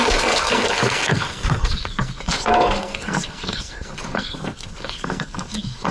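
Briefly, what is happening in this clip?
A herd of goats crowding and feeding.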